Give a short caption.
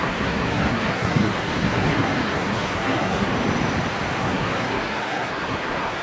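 A steady rushing noise fills the air.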